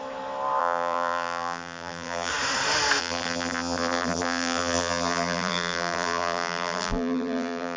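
Hill-climb race car, a hatchback, driving past close by at speed. Its engine is heard at high revs and swells to its loudest as the car passes, about four to five seconds in, with its note falling as it goes by and on up the road. A sharp knock comes about seven seconds in.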